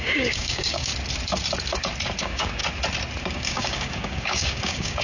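Kittens scuffling and playing with a wand toy on concrete and a cardboard box: scattered light clicks, taps and small rattles at an uneven pace, with a faint steady high-pitched tone behind.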